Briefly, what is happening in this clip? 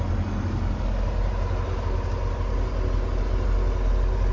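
Volvo VNL semi truck's diesel engine running as the truck drives slowly away, heard from inside the cab: a steady low rumble.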